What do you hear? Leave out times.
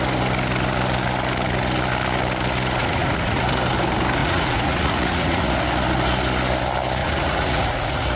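Bell 430 twin-turbine helicopter hovering low and lifting away, its four-blade main rotor and turbines running at takeoff power in a steady loud rush.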